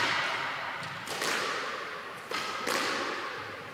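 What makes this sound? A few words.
squash ball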